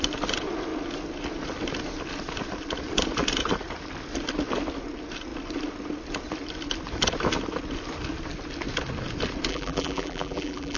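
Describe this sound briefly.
Bicycle riding heard from the rider's own camera: a steady hum of tyres rolling, with frequent short clicks and rattles from the bike over the path.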